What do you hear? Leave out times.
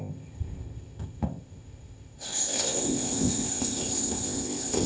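A few light knocks.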